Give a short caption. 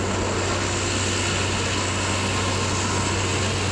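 Add-on propeller and 1968 Chevrolet pickup running together at road speed, heard from inside the cab as a loud steady drone.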